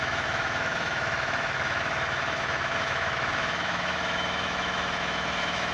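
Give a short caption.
Small engine, typical of a workshop generator or engine-driven welder, running steadily at an even speed.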